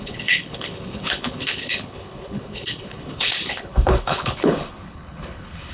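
Carbon fiber front fender being worked into place on a motorcycle's front fork by hand: a run of light clicks, taps and scrapes, with a soft knock about four seconds in, then it goes quieter near the end.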